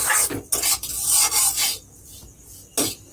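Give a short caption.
Flat metal spatula scraping and turning semolina against the bottom of a metal kadai, a dry rasping scrape repeated in irregular strokes. The semolina is being roasted in ghee until reddish, stirred constantly so it does not stick to the bottom.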